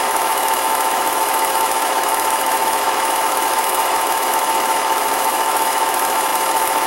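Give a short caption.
Film projector running: a steady mechanical whir and clatter with a constant hum that never changes. It is not the race cars on screen.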